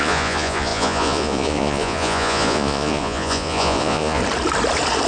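Seawater at high tide splashing and lapping in a steady wash, broken by many small irregular splashes.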